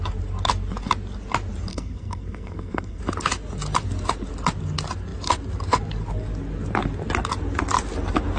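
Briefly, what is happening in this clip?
A dog chewing a dried pig ear.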